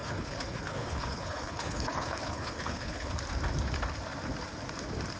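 Large timber barn fire burning: a steady low rumble with scattered crackles and pops, and one sharper pop a little under two seconds in.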